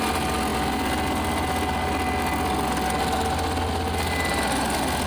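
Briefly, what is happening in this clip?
Kubota F2100 front-deck riding mower running steadily while mowing tall, overgrown grass: a loud, even engine hum with the deck's blades cutting.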